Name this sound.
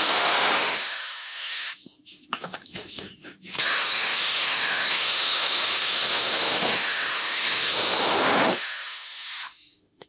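power drill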